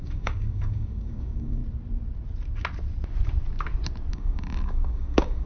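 Light clicks and knocks of a mountain bike being hung in a bike repair stand's clamp, with one sharp, loud click about five seconds in, over a steady low rumble.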